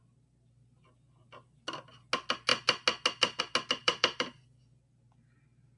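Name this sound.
paint bottle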